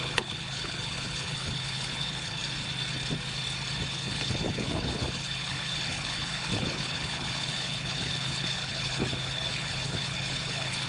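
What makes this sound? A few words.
engine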